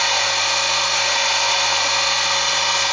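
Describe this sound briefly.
Bench polishing motor running steadily, its spinning polishing wheel working a silver pendant held against it, with a steady motor whine over the rushing of the wheel.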